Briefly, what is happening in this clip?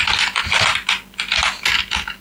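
Typing on a computer keyboard.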